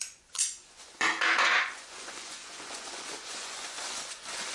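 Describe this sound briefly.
Steel scissors snipping through fabric seam allowance in a few sharp clicks.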